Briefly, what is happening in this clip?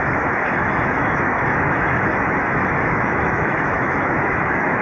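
Heavy rain falling steadily, a loud, even hiss of rain with no breaks.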